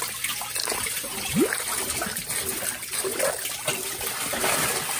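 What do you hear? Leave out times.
Rubber plunger worked in the bowl of a 1992 Universal-Rundle Atlas toilet clogged by a washcloth, with water splashing and sloshing.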